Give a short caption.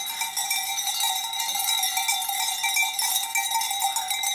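Many cowbells on a small herd of walking cows clanking and ringing together in a continuous jangle.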